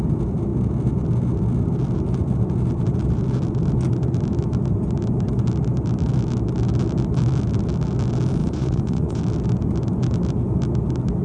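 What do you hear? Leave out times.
Steady low rumble of an Airbus A330's jet engines and the airflow, heard inside the passenger cabin during the climb after takeoff.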